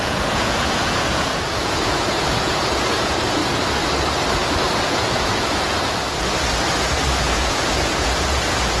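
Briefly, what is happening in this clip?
Mountain stream rushing over rocks, a steady rush of white water, with some wind rumble on the microphone.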